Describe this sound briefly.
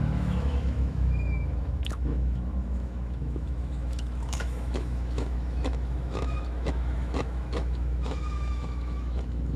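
Close-miked eating sounds: biting and chewing a burger and crunching potato chips, heard as scattered short clicks and crunches.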